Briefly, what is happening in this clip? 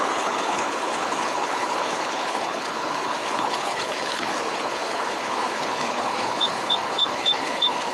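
Long G-scale model freight train rolling on garden-railway track, a steady rolling rattle of many cars' wheels on the rails.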